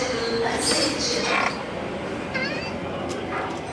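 Indistinct voices in the first second and a half, then a short, high squeak that bends in pitch about two and a half seconds in.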